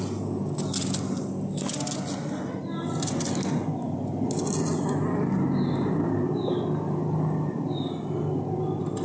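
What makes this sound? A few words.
knife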